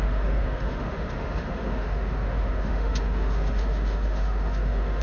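Airliner cabin noise: a steady, loud low rumble of jet engines and airflow, with a few faint small ticks on top.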